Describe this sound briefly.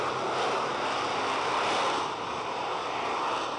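Military jet aircraft flying a display pass overhead, its engine noise loud throughout.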